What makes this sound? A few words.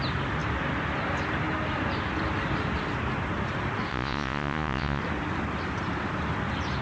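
outdoor ambience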